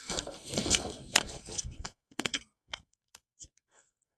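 Large plastic bale sack crinkling and rustling as clothes are pulled out of it, for about two seconds, then only a few faint scattered rustles.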